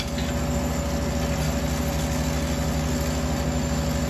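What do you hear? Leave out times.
Compact piling rig running steadily, hammering a steel tube pile into the ground with a fast, even rhythm over the engine hum.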